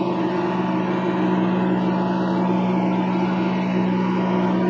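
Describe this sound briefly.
Vevor MX400 mini lathe running with its chuck spinning.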